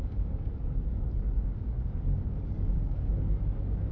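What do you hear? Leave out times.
Steady low rumble of a car's tyres and engine at cruising speed, heard from inside the cabin while driving through a road tunnel.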